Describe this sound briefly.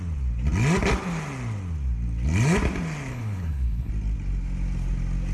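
Porsche 911 GT3 flat-six engine revved through a Zen Rage stainless valved exhaust.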